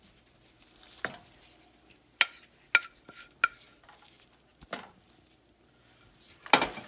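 Wooden spoon spreading minced beef over a mashed-potato base in a frying pan: a few separate taps of the spoon against the pan, some ringing briefly, then a louder scraping and pushing near the end.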